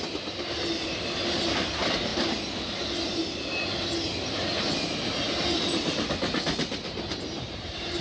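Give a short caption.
Loaded intermodal well cars of a CSX stack train rolling past: a steady rumble and clatter of steel wheels on the rails.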